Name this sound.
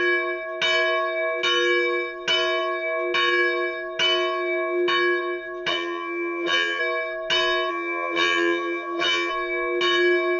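church bell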